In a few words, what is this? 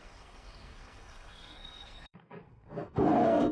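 tiger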